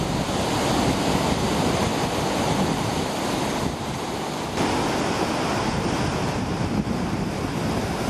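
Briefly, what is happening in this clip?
Ocean surf breaking and washing over a rocky reef, a steady rush of waves, with wind buffeting the microphone.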